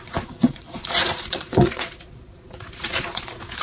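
Paper rustling as a hardcover book is opened and its pages are turned in the hands, with a soft knock just before the middle.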